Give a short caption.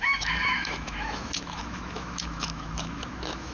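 A person chewing crunchy food close to the microphone: mouthfuls of papaya salad and raw vegetables.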